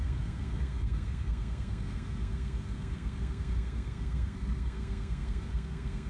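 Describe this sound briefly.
Cabin noise in a Boeing 757-200 taxiing: a steady low rumble from the engines and the rolling airframe.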